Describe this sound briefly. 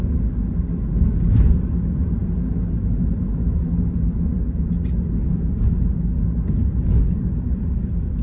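Cabin sound of a 2012 Honda Freed GB3 minivan with its 1.5-litre L15A i-VTEC four-cylinder driving slowly.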